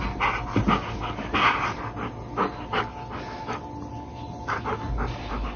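A puppy panting in quick, uneven breaths while chewing and tugging a braided rope toy; the breaths come less often after about four seconds.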